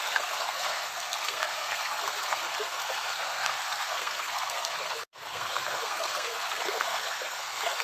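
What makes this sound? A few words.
stream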